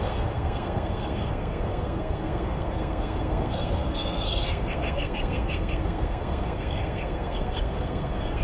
Near the airport, The plane landed, The plane was flying through, Zoom H2n MS+XY